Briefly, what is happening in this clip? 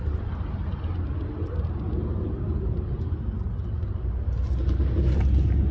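Footsteps crunching on gravel and dry brush over a steady low rumble.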